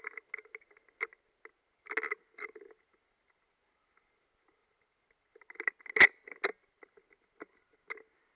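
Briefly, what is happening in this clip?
Irregular crunching footsteps on loose stones and gravel, mixed with knocking and rubbing handling noise from a rifle-mounted camera.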